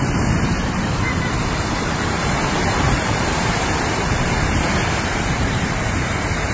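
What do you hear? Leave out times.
Small waves breaking and washing up a sandy beach, mixed with wind rushing over the phone's microphone: a steady, even rush of noise.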